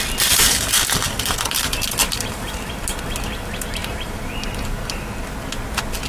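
Small plastic zip bag of tiny Miyuki 15/0 seed beads being handled and turned over: the plastic crinkles and the beads shift and rattle inside. The crackling is busiest in the first second or so, then thins to scattered soft clicks.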